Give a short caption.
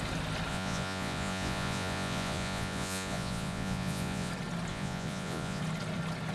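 Small boat's motor running at low speed, a steady low drone that holds even throughout.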